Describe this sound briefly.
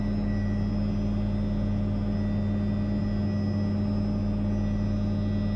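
Helicopter turbine and rotor drone heard from inside the cabin: a steady low hum with a thin, steady high whine over it, unchanging throughout.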